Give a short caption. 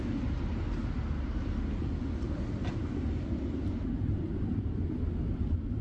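A steady, loud low rumble with a hiss above it.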